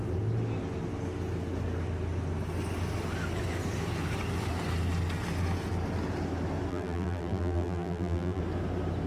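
An engine idling, a steady low drone that holds an even pitch throughout.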